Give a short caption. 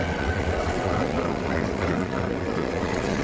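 A grade-crossing bell dings steadily as a diesel freight train approaches.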